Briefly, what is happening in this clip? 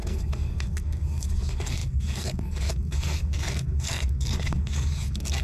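Bare hands digging and raking through coarse, gritty wet sand and shell grit, a quick irregular run of short crunching scrapes, over a steady low rumble.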